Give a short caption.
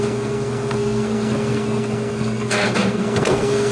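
Commercial kitchen work.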